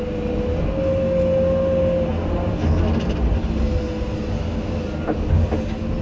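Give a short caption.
Komatsu PC210 excavator's diesel engine and hydraulics working under load, heard from inside the cab, with a steady whine that strengthens and fades as the bucket digs beside a tree stump.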